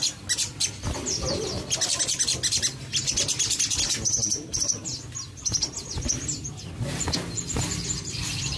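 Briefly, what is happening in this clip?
Sunbird (sogon) singing.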